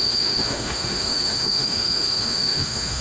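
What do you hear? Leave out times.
Insects trilling steadily in a thin, high tone over faint outdoor hiss.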